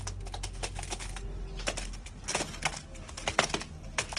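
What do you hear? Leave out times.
Wooden and metal wheelbarrow loaded with wet mud plaster rolling over a rough dirt floor, its frame and wheel giving a dense run of irregular clicks and rattles.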